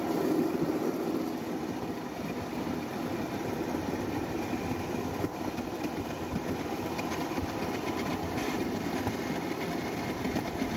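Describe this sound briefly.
Motorcycle engine of a motorodillo, a homemade rail trolley, running steadily, with the rattle of its rollers running along the rails.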